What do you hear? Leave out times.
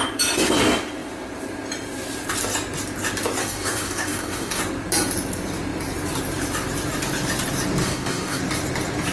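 Metal spoon stirring a runny batter in a glass bowl, scraping and clinking against the glass with frequent small clicks.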